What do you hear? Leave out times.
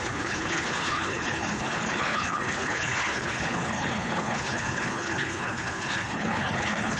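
Hydraulic press running with a steady machine hum while its ram presses down on a chrome excavator boom pin to straighten it.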